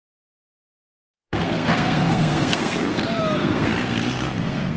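Silence for about the first second and a half, then a racing ATV's engine revving hard as the quad tumbles over on a wooded hill climb.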